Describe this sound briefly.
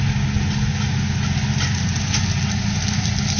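Versatile 550 Delta Track tractor's 15-litre Cummins diesel running steadily under load while pulling a 14-bottom moldboard plow, with a constant rushing noise.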